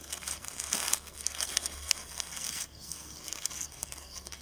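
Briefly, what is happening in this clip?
Dry leaf litter and grass rustling and crackling as fingers and a small knife push it aside around a mushroom, with many small crackles throughout.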